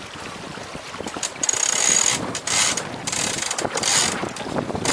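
Sailboat deck hardware on a Beneteau First 20: a line being hauled through pulley blocks with ratcheting, in about four quick pulls in the middle, one with a brief high squeak.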